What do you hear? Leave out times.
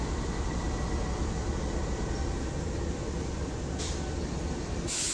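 GEU-20 diesel-electric locomotive running steadily as it pulls its coaches away from the platform, a continuous low drone.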